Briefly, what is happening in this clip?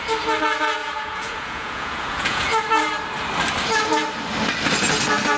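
Horns of twin WDG3A diesel locomotives hauling a goods train, blown over and over in short honks, some in quick pairs or runs, coming faster as the train nears.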